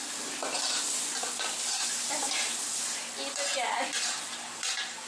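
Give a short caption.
Long metal spatula scraping and clacking against a steel wok as pad Thai rice noodles are stirred and tossed, over a steady hiss of frying.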